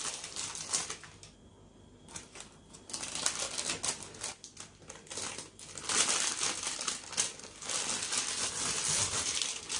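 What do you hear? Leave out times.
Clear plastic cake wrapper crinkling by hand as a packaged loaf cake is unwrapped, in stretches of crackling with short pauses.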